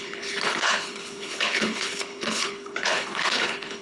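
Paper and card packaging being handled and rustled in a series of short bursts as a small product box is unpacked, over a faint steady electrical hum.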